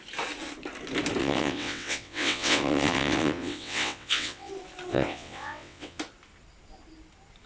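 Handling noise: irregular rustling and tapping as a hand moves over the water purifier's plastic back panel, then a single click about five and a half seconds in.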